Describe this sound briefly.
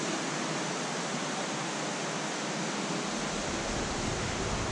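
Steady rushing noise with no distinct events, like the constant air noise of a large hall.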